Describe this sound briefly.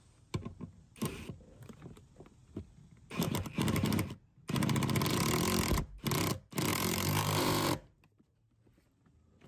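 Light clicks and metallic clinks of parts and tools being handled around a seat belt retractor.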